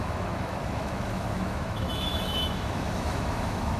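Steady road traffic on a wet city avenue, with cars passing. About two seconds in there is a brief high-pitched squeal lasting under a second.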